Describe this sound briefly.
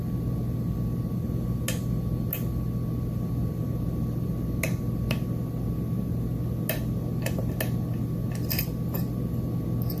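Sparse, irregular small metallic clicks of a dimple pick working the pins of a Mul-T-Lock Interactive+ pin-in-pin dimple lock with serrated drivers, under tension from a tension wrench.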